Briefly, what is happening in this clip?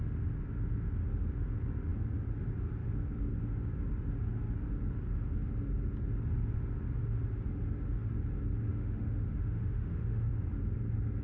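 An engine running steadily with a low drone.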